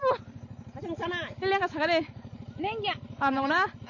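A vehicle engine idling with a steady low pulse, under women's voices talking in short bursts.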